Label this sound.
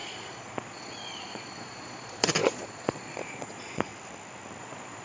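background noise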